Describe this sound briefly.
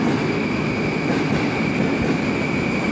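Metro train pulling into the station.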